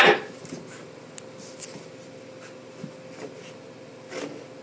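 Bull terrier puppy gives one short, loud bark at the very start, then faint scratching and light ticks as it paws and noses at a hair dryer on the carpet.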